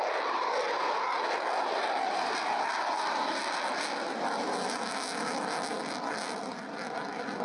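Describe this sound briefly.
Jet noise from a Eurofighter Typhoon's two Eurojet EJ200 turbofans as it flies a display pass overhead.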